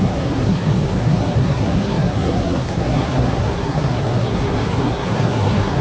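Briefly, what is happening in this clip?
Steady, loud aircraft cabin noise: a dense low rumble of engine and airflow, with a faint thin steady whine above it.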